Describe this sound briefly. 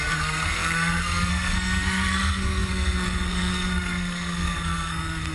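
Racing kart engine heard onboard, its revs climbing as the kart accelerates and dropping away as it slows for corners.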